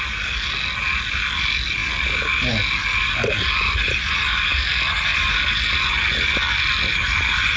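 Steady night chorus of frogs calling, a continuous high-pitched trilling drone, with a brief faint voice fragment a few seconds in.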